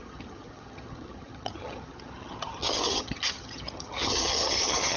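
Instant cup ramyun noodles slurped from the bowl: a short slurp about three seconds in, then a longer, louder one near the end. Before them, quiet chewing with a few small clicks.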